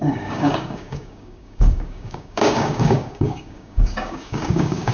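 Knife slitting the packing tape along the seams of a cardboard box, with scratchy cutting and scraping and several sharp knocks as the box is handled.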